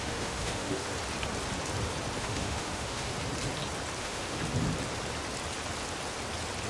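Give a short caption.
Steady, dense patter of falling water drops, sounding like rain.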